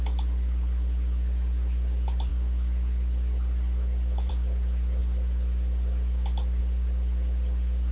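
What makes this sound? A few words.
computer mouse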